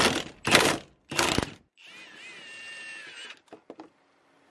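Milwaukee cordless impact wrench firing in three short bursts on a body mount bolt under the truck. A wavering high-pitched squeal follows for about a second and a half, then a few light clicks.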